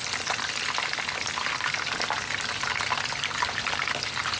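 Chunks of sea fish, heads included, sizzling in hot oil in a wok, with a steady hiss and many small crackles and spits.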